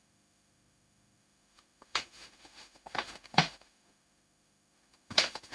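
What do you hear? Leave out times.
Sheets of paper being pulled out and unfolded, rustling and crackling in a few short bursts with quiet gaps between.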